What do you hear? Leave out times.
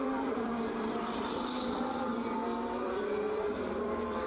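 A pack of Formula 1 cars' turbocharged V6 engines running at reduced pace behind the safety car on a wet track, many engine notes overlapping and sliding up and down in pitch as the cars pass.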